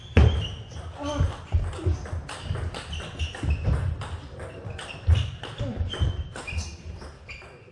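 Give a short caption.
Table tennis rallies in a large hall: a celluloid ball ticking off rubber-faced bats and the table in quick irregular clicks, with short high squeaks from players' shoes on the court floor and low thuds of footwork.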